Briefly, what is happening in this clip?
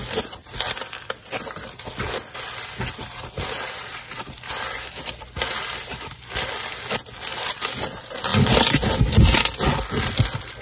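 Hands pressing and kneading a crunchy snowflake slime packed with crunchy beads: a dense run of small crackles and crunches.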